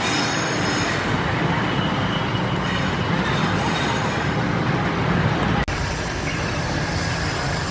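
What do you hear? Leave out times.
A single diesel locomotive running light passes close by, its engine giving a steady low drone with brief high squeals from the wheels on the rails.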